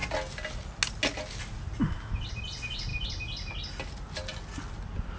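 A songbird singing a quick run of about five repeated chirping notes near the start and again about two seconds in, over a steady low rumble, with a few sharp clicks in between.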